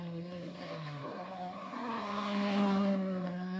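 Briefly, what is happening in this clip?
Race car engine accelerating hard up a hill-climb road.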